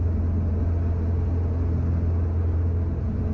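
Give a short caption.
The DA40's 180 hp Lycoming IO-360 four-cylinder engine and propeller at full takeoff power: a loud, steady drone with a strong low hum through the takeoff roll and into the initial climb.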